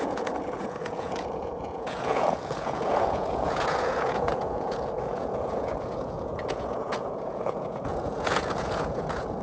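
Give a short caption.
Skateboard rolling and grinding along a concrete curb on Tensor Mag Light trucks: a long, unbroken scrape of metal trucks on concrete mixed with the rumble of wheels on asphalt.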